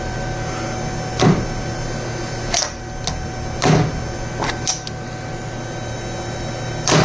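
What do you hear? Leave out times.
Sharp metallic clicks and clunks from a home-made automatic lathe chuck's mechanism as its internal parts are shifted.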